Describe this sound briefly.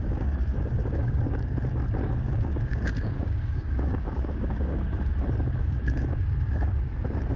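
Wind rushing over the microphone of a camera mounted on a road bike's handlebars while riding: a steady low rumble, broken by three sharp clicks.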